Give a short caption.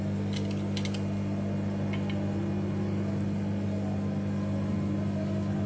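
A steady low hum made of several even tones.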